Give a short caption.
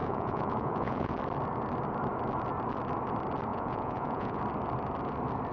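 Car driving on a city road, heard from inside the cabin.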